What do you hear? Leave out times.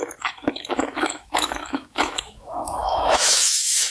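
Close-miked slurping and wet chewing of saucy instant noodles, full of sticky mouth clicks and smacks.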